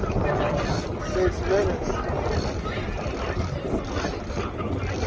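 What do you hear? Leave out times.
Steady, loud boat and wind noise on open water.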